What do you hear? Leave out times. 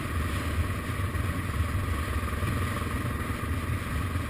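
Suzuki DR650's single-cylinder engine running steadily as the motorcycle rides slowly past a line of stopped cars.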